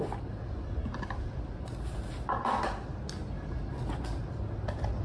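Light taps and clicks of cardboard jewellery boxes and paper being handled on a table, with one louder knock about two seconds in.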